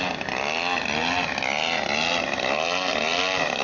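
Engine of a 2-metre 3D Edge aerobatic radio-controlled plane running in flight, its pitch rising and falling over and over, about every two-thirds of a second, as it is put through maneuvers.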